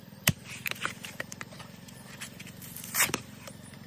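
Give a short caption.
Machete chopping into the fibrous husk of a coconut.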